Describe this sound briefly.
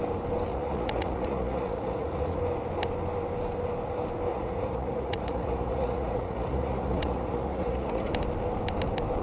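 1997 Giant Iguana mountain bike ridden at speed on a paved road: steady wind rush and tyre noise with a constant hum.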